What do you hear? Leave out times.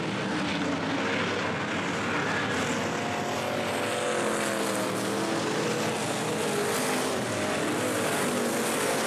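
Several Super Street dirt-track race cars' V8 engines running hard together around the oval, loud and continuous, their pitch rising and falling as the cars come through the corners and down the straights.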